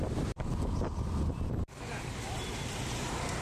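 Wind buffeting the microphone and a scooter's engine running while riding on a moving scooter through traffic. After a cut about two seconds in, a steadier, quieter street-traffic noise follows.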